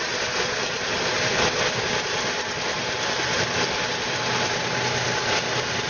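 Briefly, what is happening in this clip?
Stripe Hog truck's high-pressure water-blasting heads and vacuum recovery running steadily as they strip a painted lane line from asphalt.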